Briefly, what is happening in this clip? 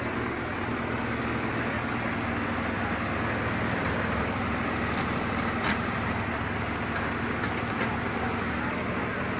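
Tractor-driven paddy huller (dhan machine) running steadily: the V-belt-driven hulling machine runs together with the tractor engine's steady drone.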